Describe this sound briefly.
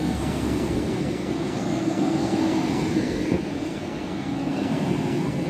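A TransPennine Express multiple-unit train runs in along the platform.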